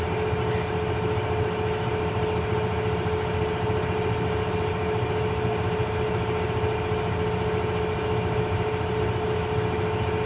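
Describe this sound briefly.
Diesel excavator engine and hydraulics running at a steady idle, with a constant drone and a strong steady whine.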